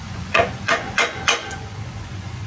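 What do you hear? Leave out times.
Small metal hammer tapping a steel clutch pressure plate to seat it on the flywheel's dowel pins: two runs of four quick, sharp metallic taps, each with a short ring.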